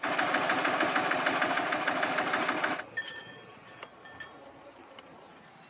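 A small engine running with a fast, even knocking beat, loud for about three seconds, starting and stopping abruptly. Faint short chirps and a few clicks follow.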